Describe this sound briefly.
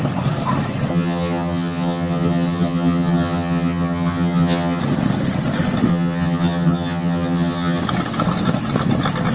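Drag-racing car engine idling with a steady low rumble that pulses unevenly.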